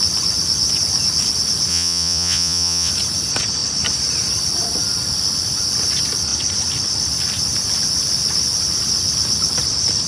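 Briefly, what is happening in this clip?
Insects chirping in a steady high-pitched chorus.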